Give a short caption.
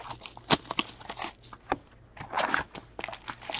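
A cardboard box of hockey trading cards being torn open and its foil-wrapped packs pulled out and handled.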